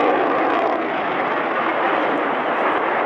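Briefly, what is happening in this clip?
Eurofighter Typhoon's twin jet engines, a loud steady rush of jet noise as the fighter flies its display.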